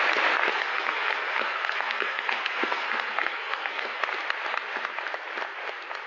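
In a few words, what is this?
applause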